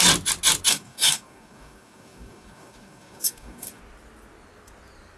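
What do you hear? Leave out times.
Hand tools working on car brake parts.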